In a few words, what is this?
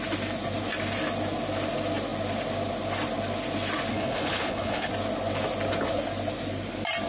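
gas stove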